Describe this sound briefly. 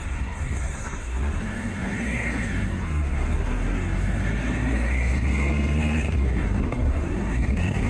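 Motorcycle engine running steadily while riding, heard from the bike with wind and road noise.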